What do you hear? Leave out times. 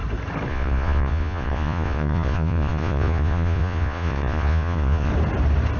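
Water rushing and spraying along a sailing trimaran's ama hull as it drives through waves at speed, with wind buffeting the microphone as a steady low rumble.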